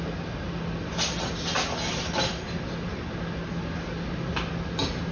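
Kitchen clatter: a handful of short clinks and knocks of cookware and utensils, bunched between about a half and two seconds in and twice more near the end, over a steady low hum.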